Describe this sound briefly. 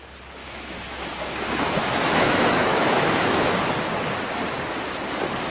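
Ocean wave washing in on a beach.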